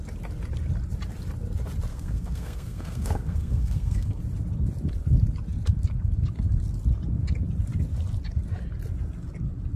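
Sows grazing, with grass tearing and chewing in small irregular clicks, and occasional low grunts, over a steady low rumble.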